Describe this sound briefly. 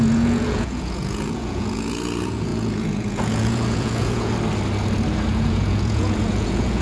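Off-road vehicle engines running, revving up and down several times with a steadier stretch in between.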